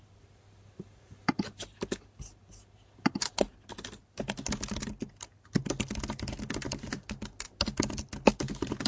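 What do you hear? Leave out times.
Typing on a computer keyboard: quick runs of key clicks.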